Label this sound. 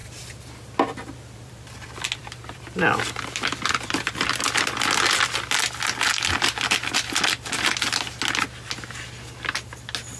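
plastic bag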